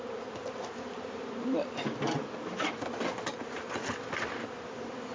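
Honeybees buzzing around the hive in a steady hum, with several sharp clicks and knocks from hands working on the wooden hive boxes.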